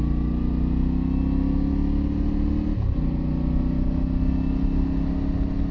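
Motorcycle engine accelerating hard, its pitch rising for about three seconds, dropping with an upshift, then pulling steadily again, with wind rumble on the microphone.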